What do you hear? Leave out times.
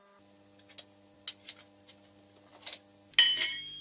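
A hand file scraping along the edges of a cast iron vice jaw to take off the sharp corners left by fly cutting.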